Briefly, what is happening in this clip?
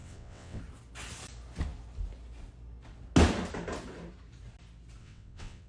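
A buzzing water machine being given one hard whack by hand to stop it buzzing.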